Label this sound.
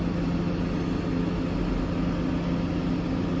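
truck crane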